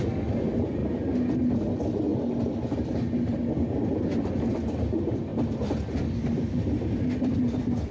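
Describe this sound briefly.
Indian Railways passenger coaches rolling past on the next track: a steady rumble of steel wheels on rails, with repeated clacks as the wheels cross rail joints and points.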